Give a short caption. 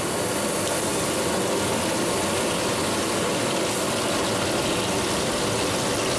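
High-pressure gas burner under a large aluminium cooking pot, roaring steadily and loudly without a break.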